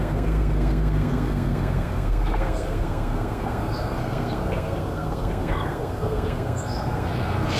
Различные интершумы
Звук: Zoom H2n